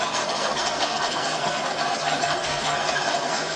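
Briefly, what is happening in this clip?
Engine of a hood-scooped Chevy II Nova drag car idling steadily as the car rolls slowly along.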